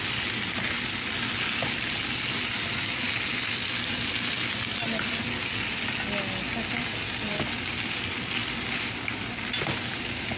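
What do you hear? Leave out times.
Chunks of goat meat and lemongrass sizzling steadily as they are stir-fried in a hot pan, with a few sharp clicks from the wooden spatula and chopsticks knocking against the pan.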